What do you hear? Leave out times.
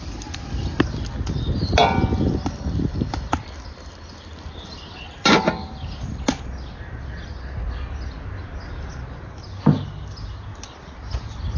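Cooking utensils knocking and clinking: a few separate sharp knocks.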